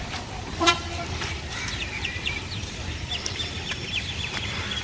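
A single brief horn toot about a second in, over a steady low rumble. Faint high chirps come and go after it.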